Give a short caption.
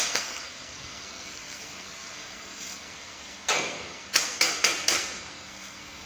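Sharp hammer blows in quick bursts.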